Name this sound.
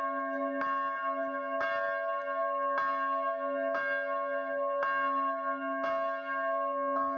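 church bell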